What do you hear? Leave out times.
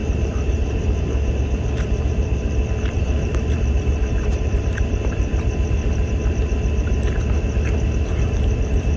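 Low rumble growing slowly louder as a Union Pacific freight train approaches.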